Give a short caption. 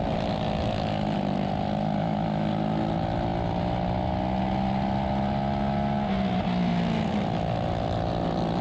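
Winged outlaw racing kart's engine heard from on board, running hard at high revs around a dirt oval.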